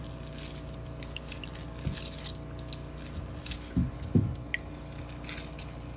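Lemon half squeezed by hand over a dish of soy sauce: faint squishing of the pulp, with juice dripping into the sauce in a few soft plops, the clearest a little past three and a half seconds in.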